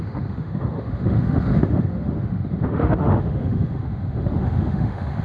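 Mahindra Arjun Novo tractor's diesel engine running steadily while pulling a harrow.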